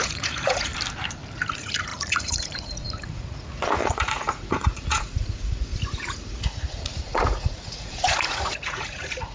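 Water splashing and dripping in a few separate bursts, about five in all, over a quieter steady background.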